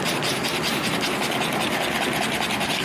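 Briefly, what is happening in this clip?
A stirring stick scraping and rubbing against the inside of a plastic bucket as it mixes green-tinted epoxy resin. It makes a steady run of fine, rapid scratching.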